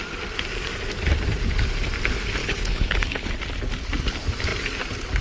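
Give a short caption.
Mountain bike rolling down rocky dirt singletrack: tyres crackling over dirt and stones with many small sharp clicks and rattles.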